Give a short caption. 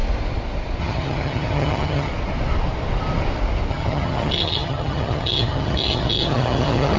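Motorcycle engine running steadily while riding at road speed, mixed with a heavy low rumble of wind on the microphone.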